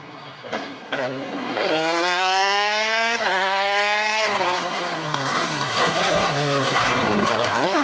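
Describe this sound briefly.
Rally cars at full throttle, one after another: each engine's pitch climbs as the car pulls through a gear and drops back at every shift, over and over.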